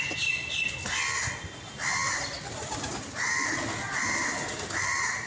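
Birds calling in a series of about six short, evenly repeated calls, with low pigeon cooing underneath.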